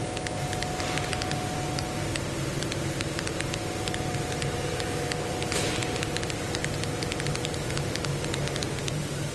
Glasgow, UK - Interference Between Platforms 5-6
Recorded with an Audio-Technica AT825b (stereo x/y) into a Sound Devices 633.